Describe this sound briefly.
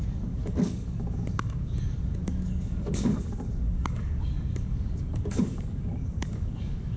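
Pickleball paddle volleying machine-fed balls.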